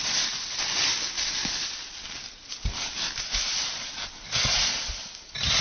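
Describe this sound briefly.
Forest ground being cleared by hand: a crackling rustle of debris being swept and scraped aside, broken by irregular louder scrapes and knocks.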